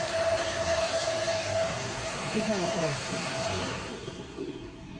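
An electric blower motor runs with a steady high whine over rushing air. It is switched off about four seconds in, and its whine falls away as it spins down.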